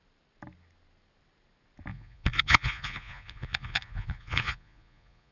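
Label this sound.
snowmobile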